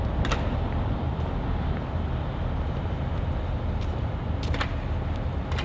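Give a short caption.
Steady low engine rumble.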